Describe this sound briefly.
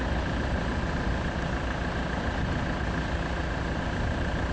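Electroputere LDE 060-DA diesel-electric locomotive's Sulzer engine running under load as it hauls a train of tank wagons past, with the rumble of the train.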